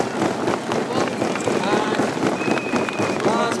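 Crowd applause: many hands clapping in a dense, steady clatter, with voices mixed in.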